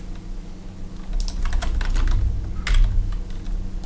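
Typing on a computer keyboard: a few scattered keystrokes, then a quick run of them in the middle and one more shortly after.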